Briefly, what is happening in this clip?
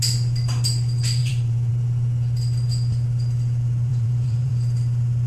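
A steady low hum, loudest throughout, with scattered light clicks and ticks at irregular moments.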